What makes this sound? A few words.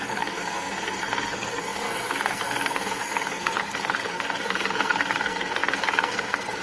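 lathe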